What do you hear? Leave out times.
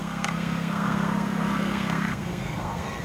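A steady low engine hum, like a motor vehicle idling.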